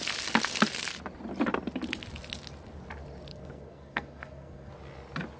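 Water gushing out of a plastic water bottle and splashing onto the ground for about a second, followed by scattered crackles and clicks of the plastic bottle being handled.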